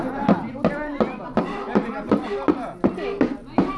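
Steady percussion beat for a dance: sharp, even knocks about two and a half times a second.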